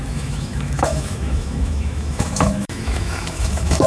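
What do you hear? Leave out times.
Sweet potatoes being set down into a stainless steel bowl.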